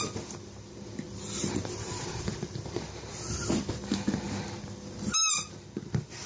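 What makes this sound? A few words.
squeaky toy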